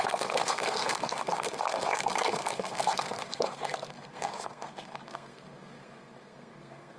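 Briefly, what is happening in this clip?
Wire balloon whisk beating egg yolks and sugar in a glass bowl, the wires scraping and clicking against the glass. It starts with a few light taps.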